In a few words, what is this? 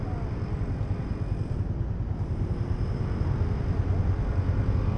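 traffic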